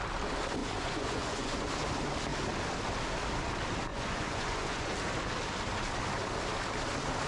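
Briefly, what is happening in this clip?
Steady rushing noise of wind and road on an outside-mounted camera microphone as an off-road vehicle drives a wet dirt trail, with water sloshing and splashing later on as it fords a muddy creek.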